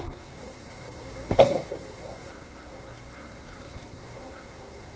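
A crow cawing twice, once at the start and again about a second and a half later, with faint small-bird chirps after.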